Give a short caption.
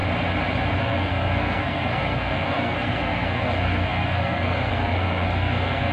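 Steady machinery drone: a low, even hum under a constant rushing noise, with no change.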